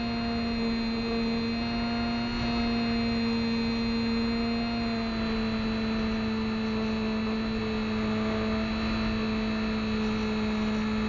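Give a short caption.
HobbyZone Champ RC plane's electric motor and propeller, heard from a camera riding on the plane: a loud, steady whine over a rush of air.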